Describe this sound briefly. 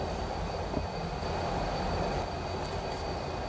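SATA 5000 RP spray gun hissing as clearcoat is sprayed.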